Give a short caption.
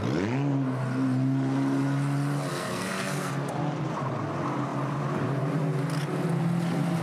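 Several banger racing cars' engines running hard as they race round an oval track.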